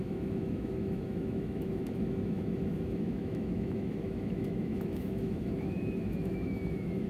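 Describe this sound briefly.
Airbus A320-family airliner's jet engines at low taxi thrust, heard inside the cabin: a steady rumble with a constant hum, not rising in level.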